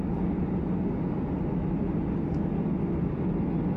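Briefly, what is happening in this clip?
Airbus A320 passenger-cabin noise while taxiing: a steady low rumble of the running jet engines and the rolling airliner, with a few faint clicks.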